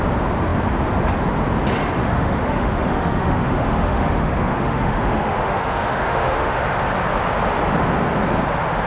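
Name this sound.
traffic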